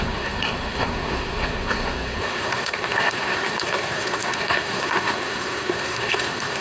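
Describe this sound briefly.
Metal fork and knife tapping and scraping on a plate while cutting food, in scattered clicks.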